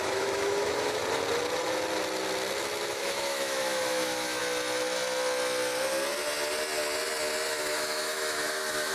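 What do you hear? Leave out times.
Pulling truck's engine at full throttle under load as it drags the weight sled.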